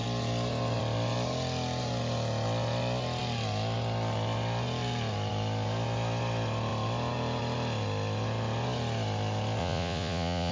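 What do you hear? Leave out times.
Two-stroke chainsaw cutting into a tree trunk.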